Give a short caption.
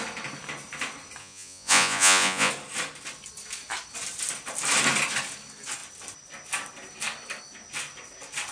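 Thin galvanized steel sheet being handled over a metal frame.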